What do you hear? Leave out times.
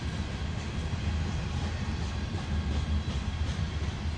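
Freight train's hopper cars rolling past close by: a steady low rumble with wheels clacking over rail joints.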